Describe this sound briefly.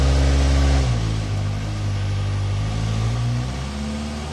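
Off-road trial vehicle's engine held at high revs.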